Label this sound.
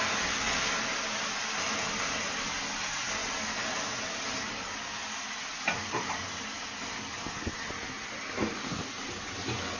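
frying pan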